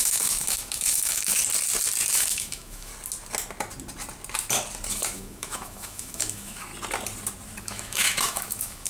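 Clear cellophane wrap being torn and peeled off a cardboard perfume box, crinkling loudly for the first couple of seconds. It is followed by quieter handling of the film and box, with a few sharp crackles and clicks as the box flap is opened.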